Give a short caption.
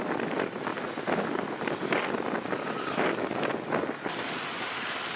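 Ride noise from the back of a moving motorbike taxi in city traffic: steady engine and road noise mixed with wind on the microphone.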